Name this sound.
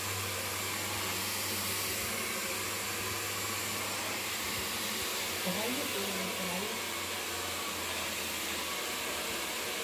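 hair dryer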